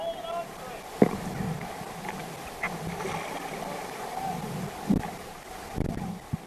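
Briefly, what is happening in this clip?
River rapids rushing and splashing around a whitewater kayak as it is paddled, with a few sharp knocks from the paddle.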